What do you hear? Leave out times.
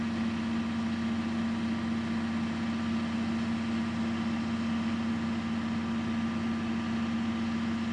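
C58-class steam locomotive standing for servicing: a steady low hum.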